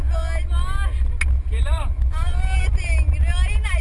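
Car running inside the cabin: a steady low rumble of engine and road noise, with a woman talking over it.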